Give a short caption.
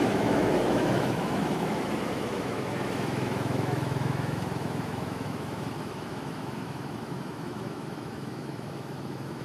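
Background road traffic.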